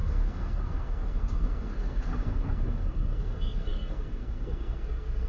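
City street ambience: a steady low traffic rumble with voices of passers-by.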